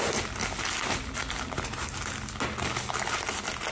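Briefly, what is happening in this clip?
Plastic padded mailer envelope crinkling as hands squeeze and work it open.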